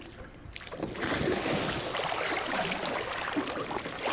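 Water splashing and sloshing around a sea kayak and wooden Greenland paddle as the kayak goes over and rolls back up in a layback roll. The splashing starts about a second in, with a louder splash near the end.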